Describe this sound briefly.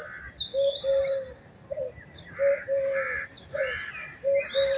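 A chorus of many birds chirping and trilling.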